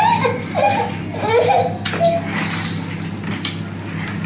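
A small child's high-pitched fussing and babbling, in short rising and falling cries through the first two seconds. Then softer, with faint clicks and taps of fingers working rice on steel plates.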